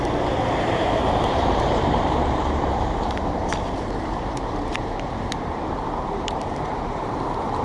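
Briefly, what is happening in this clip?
Traffic on a wet cobbled street: a minibus drives past close by.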